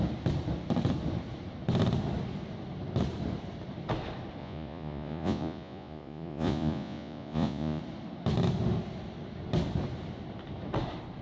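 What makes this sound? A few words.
fireworks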